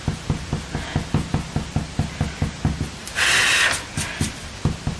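Eraser rubbing back and forth on watercolour paper in quick, even strokes, with a short hiss about halfway through.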